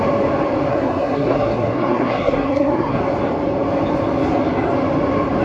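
Metro train running at speed through a tunnel: a steady rumble of wheels on rail with a held, even tone running through it.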